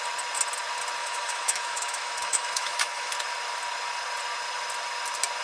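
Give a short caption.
Long-handled ratchet wrench clicking in short irregular runs, with metal tool clinks, as the camshaft cap bolts on a cylinder head are tightened.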